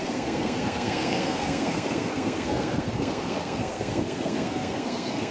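Steady wind buffeting the microphone over the low rush of surf on a beach.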